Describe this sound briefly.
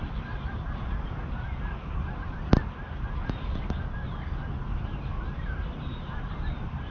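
A distant flock of geese honking continuously and faintly over a low rumble.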